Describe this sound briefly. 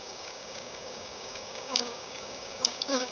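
Honeybees buzzing close by, their hum swelling and fading in clusters as they fly around the open hive. The colony is irritable in the wind. Sharp clicks and knocks of wooden hive frames being lifted and pried with a hive tool come in between.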